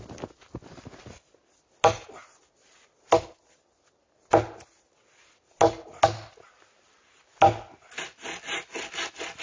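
Axe chopping hardwood firewood: six sharp blows spaced about a second apart, one of them a quick follow-up stroke. Near the end come fainter, quicker scraping sounds.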